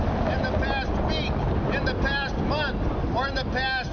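A man speaking over a steady low rumble of city traffic noise, with wind buffeting the microphone.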